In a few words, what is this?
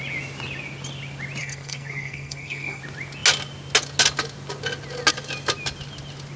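birds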